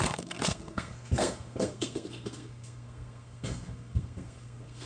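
Several close thumps and rustles, the loudest right at the start, from a phone being handled and bumped while a ball is tossed and caught.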